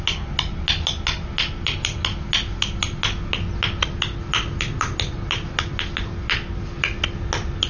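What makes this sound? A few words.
clicking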